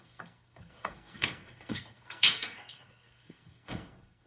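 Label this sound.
knocks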